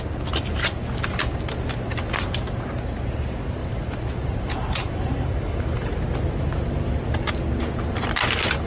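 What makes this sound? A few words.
vinyl decal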